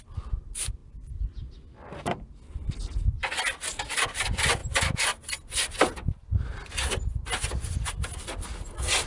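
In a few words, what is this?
scrubbing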